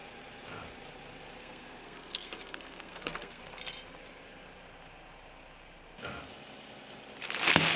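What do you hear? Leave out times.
Car tyre rolling over and crushing bagged snacks, a bag of marshmallows among them.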